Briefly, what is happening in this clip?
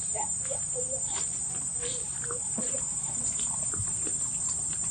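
Outdoor ambience: a steady high-pitched insect drone, with scattered short animal chirps and squeaks and small clicks and rustles.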